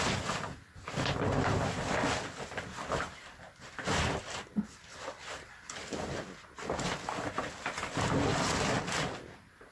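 Plastic tarpaulin rustling and crinkling in irregular bursts as it is handled and folded.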